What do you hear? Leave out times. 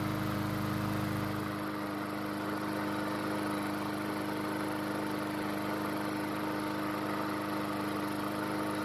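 Yard Machines push mower's small four-stroke engine running slowly just after starting.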